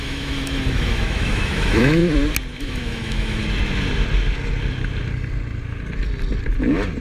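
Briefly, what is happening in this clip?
2007 Yamaha YZ250 two-stroke motocross engine under way, revving up and falling back again and again as the rider works the throttle.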